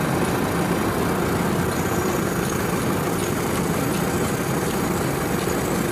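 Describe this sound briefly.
Welding-electrode coating machinery running steadily: an even, unbroken mechanical din with thin high whines over it.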